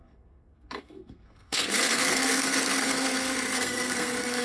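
Kitchen mixer grinder (mixie) starts suddenly about one and a half seconds in and runs steadily, grinding cashews into a fine paste in its steel jar. A light knock comes about half a second in, before the motor starts.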